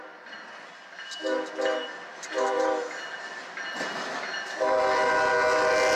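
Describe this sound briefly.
Norfolk Southern GE ES40DC freight locomotive sounding its horn in a series of chord-like blasts, the last two long, as it approaches and passes.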